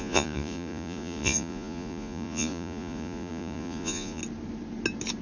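Metal fork clinking and tapping against a ceramic plate, about nine scattered sharp clinks over a steady low hum.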